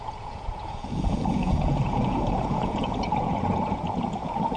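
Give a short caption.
Scuba diver breathing through a regulator underwater, in a slow repeating cycle. A hissing inhale through the regulator alternates with a bubbling burst of exhaled air.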